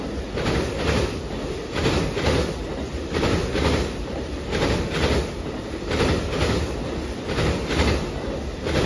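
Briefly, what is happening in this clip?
Amtrak Auto Train's enclosed auto-carrier cars rolling past at speed: a steady low rumble with the steel wheels clacking in a regular repeating rhythm over the rails.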